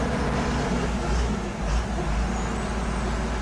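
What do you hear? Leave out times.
Excavator diesel engine running steadily.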